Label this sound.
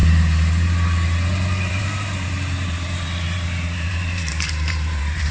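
car engine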